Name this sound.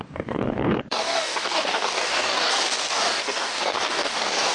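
water splashing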